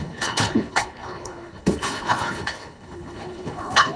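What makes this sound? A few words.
dishes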